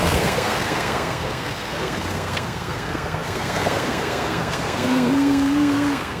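Small sea waves washing onto a sandy beach, an even rushing noise with wind on the microphone. About five seconds in, a short low steady hum lasts for about a second.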